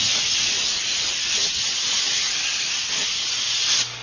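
Steady high-pitched hiss of the vacuum former's cooling air blowing onto the freshly formed hot plastic sheet, cooling it after forming. It cuts off abruptly near the end.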